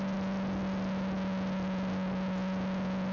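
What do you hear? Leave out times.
Kawasaki Ninja motorcycle's parallel-twin engine running at a steady cruising pitch, loud under a thick rush of wind and road noise.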